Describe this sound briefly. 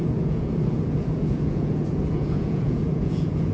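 Steady rumble and low hum of a SEPTA Market-Frankford Line train heard from inside the car as it rolls slowly past a station platform.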